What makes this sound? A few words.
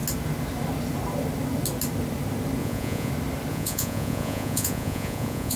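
computer mouse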